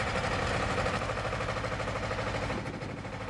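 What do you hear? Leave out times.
Tracked geotechnical drilling rig running under load while drilling a borehole, its engine and hydraulics making a steady, loud mechanical drone.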